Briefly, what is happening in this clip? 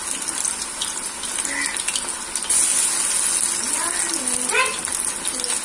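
Hot oil sizzling steadily in a karahi as vegetable batter fritters (pakoras) deep-fry.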